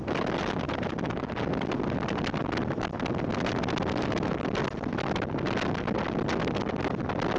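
Jeep CJ7 driving fast on a wet dirt road, its engine and tyre noise heard under heavy wind buffeting on an outside-mounted microphone. A steady, dense rush with constant gusty crackle and no letup.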